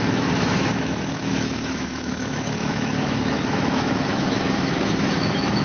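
A small engine running steadily at idle, with a slight dip in loudness about two seconds in.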